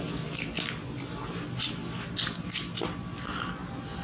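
Light crackles and crunches of dry leaves and twigs as a baby macaque moves and handles things on the forest floor: a scattering of short snaps, several in quick succession in the second half.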